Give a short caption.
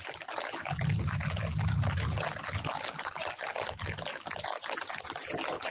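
Light rain pattering on the leaves of an orange tree and the yard, a dense, even spatter of drops.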